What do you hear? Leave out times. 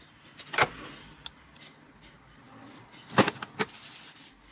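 A few sharp taps or knocks, three of them stand out, the last one doubled, with faint small clicks in between, like small objects being handled on a hard surface.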